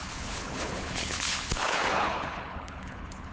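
A Masclet Faller, a hand-made Spanish firecracker, goes off with one sharp bang about one and a half seconds in, followed by a short echoing decay.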